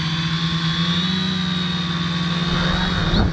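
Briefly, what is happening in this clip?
HobbyKing Dead Cat FPV quadcopter's motors and propellers running with a steady whine.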